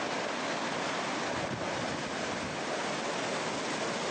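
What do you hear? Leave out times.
Steady rush of sea surf, with wind blowing on the microphone.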